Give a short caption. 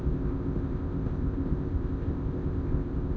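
Triumph Scrambler 900's parallel-twin engine running through an Arrow aftermarket exhaust, cruising at a steady speed with an even, unchanging note, heard from on the bike.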